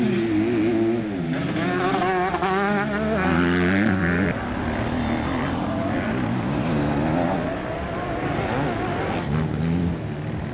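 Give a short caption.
Several motocross bikes racing, their engines revving up and down over and over as they pass. The engine notes overlap.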